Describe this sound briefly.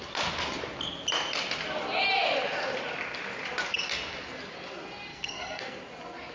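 Badminton rally: repeated sharp hits of rackets on the shuttlecock, short high squeaks, and players' brief calls and voices in a gymnasium hall.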